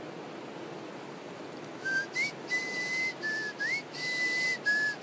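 A person whistling a short tune: a low note, an upward slide and a longer held note, a phrase repeated three times, which breaks off abruptly.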